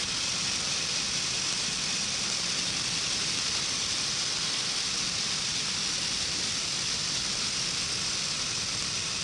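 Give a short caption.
Woodland Mills manual bandsaw mill sawing a wide board from a black walnut log: the mill's gas engine running steadily under load, with the band blade's hiss through the wood.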